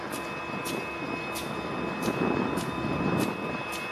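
Diesel locomotive rumbling, louder in the middle, with a bell ringing in regular strikes a little under twice a second.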